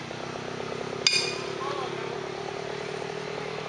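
A small engine on the tent crew's machinery running steadily at a constant speed, with one sharp metallic clink a little over a second in.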